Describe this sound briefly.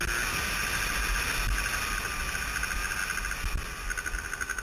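Suzuki DS80 dirt bike's small two-stroke single-cylinder engine running under way on a gravel track.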